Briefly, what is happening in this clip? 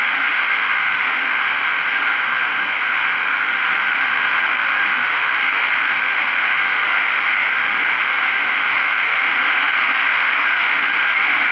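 Steady rush of wind and road noise from riding a KTM Duke 125 motorcycle at an even cruising speed, with its single-cylinder engine faint underneath.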